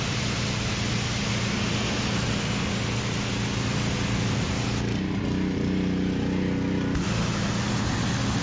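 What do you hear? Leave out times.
Pressure washer running steadily, its motor humming under the hiss of the high-pressure jet blasting dirt off a pickup truck's side panels and wheel well.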